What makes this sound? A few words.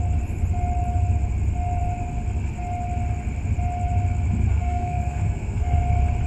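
crossing signal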